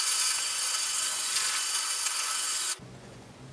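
Sandpaper on a wooden sanding block rubbed back and forth along the steel blade of an axe head, a steady scratchy hiss as the blade flat is smoothed. It stops abruptly about two and a half seconds in.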